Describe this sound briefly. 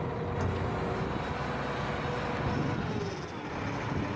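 International DT466 inline-six diesel of a 1991 International 4900 dump truck running steadily, with the PTO hoist working the steel dump bed as the bed is lowered.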